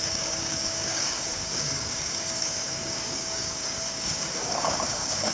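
Asian elephant chewing a whole watermelon, with a few wet crunches about four seconds in, over a steady high-pitched hiss. The sound cuts off suddenly just before the end.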